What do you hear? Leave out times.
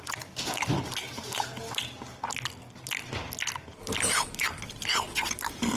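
A long-tailed macaque eating close to the microphone.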